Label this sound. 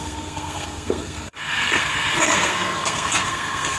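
cooking pots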